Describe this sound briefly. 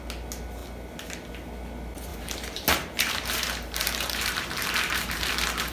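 Plastic zip-top freezer bag of raw chicken crinkling and rustling as hands press it flat on the table.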